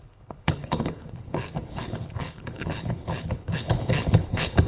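Small bolts clicking and rattling as they are set in place and started by hand into a power window motor's housing on its metal regulator: after about half a second of quiet, a run of light, irregular clicks.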